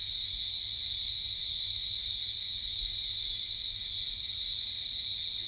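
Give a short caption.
A dense chorus of calling insects: a steady, high-pitched drone that holds without a break.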